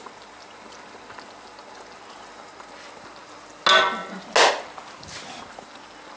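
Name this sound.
utensils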